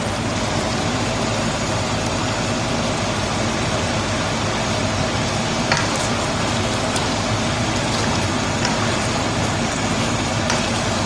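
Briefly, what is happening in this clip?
Chicken, cabbage and potato stew simmering in a wok with a steady hiss.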